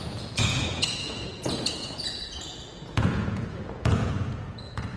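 A basketball being dribbled on a hardwood gym floor: a handful of separate bounces about a second apart, each ringing briefly in the gym, with short high sneaker squeaks in between.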